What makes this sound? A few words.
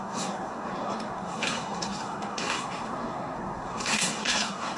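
masonry tool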